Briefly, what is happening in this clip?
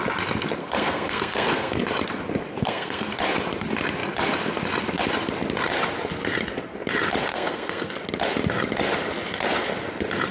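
Fireworks going off all over the surrounding area.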